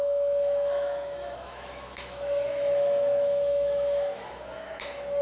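Tuning fork struck twice with a rubber hammer: each blow is a sharp tap followed by a clear, steady single-pitched tone that rings for a couple of seconds and fades. The fork is already ringing at the start from an earlier strike.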